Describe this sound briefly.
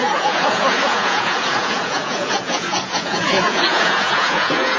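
Steady crowd noise from a football match broadcast, with laughter over it.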